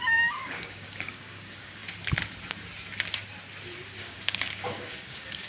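A kitten mewing twice in quick succession, two short high cries, followed by a sharp knock about two seconds in and a few faint clicks.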